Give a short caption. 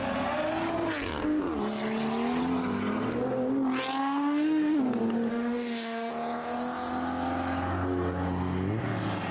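Modified car engines revving and accelerating away, one car after another, each exhaust note climbing and falling with the revs.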